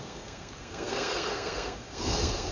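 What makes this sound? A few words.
breathing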